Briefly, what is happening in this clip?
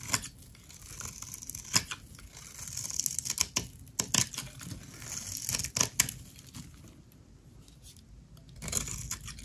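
Knife cutting and carving dry soap: a run of crisp cracks and snaps.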